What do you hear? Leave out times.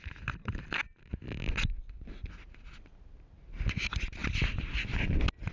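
Handling noise from a GoPro camera being moved about against clothing and a padded vest: irregular knocks, clicks and scraping rubs, with short lulls.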